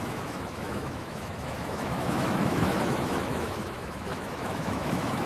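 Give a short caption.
Sea waves washing onto the shore: a steady rushing that swells as each wave breaks and fades as it draws back, several times over.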